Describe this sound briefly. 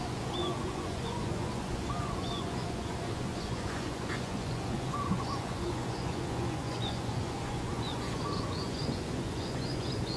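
Outdoor birdsong: small birds giving short, high chirps, repeated many times, over a steady rustling background noise.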